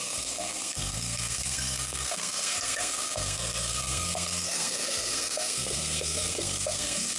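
Small pieces of chicken sizzling steadily in hot oil in a nonstick pan, stirred with a wooden spatula that scrapes and taps against the pan in short ticks.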